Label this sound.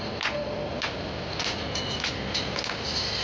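clapping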